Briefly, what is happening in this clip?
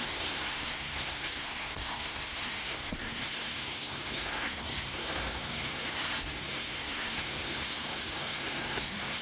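1000 W fiber laser cutting machine cutting sheet metal: a steady hiss of assist gas at the cutting head, with a faint hum beneath.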